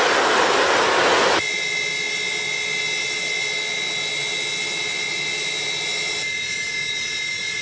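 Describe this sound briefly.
Fighter jet's turbofan engines running on the ground.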